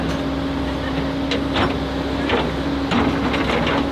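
Sany 450LC excavator's diesel engine running steadily with a constant hum, with several sharp clanks and knocks as its bucket works in the hole.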